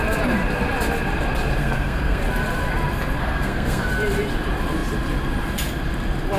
Minquan West Road Station - at the platform
Waiting for the train arrived at the platform, Binaural recordings, Sony PCM D50 + Soundman OKM II
Taipei City, Taiwan